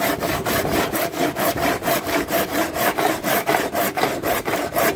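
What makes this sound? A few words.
hand saw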